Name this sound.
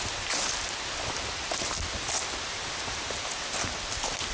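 footsteps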